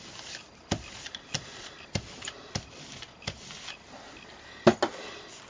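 Small rubber hand roller (brayer) rolled back and forth over tissue paper laid on card, giving a quick series of light clicks about two a second, then one louder knock about four and a half seconds in.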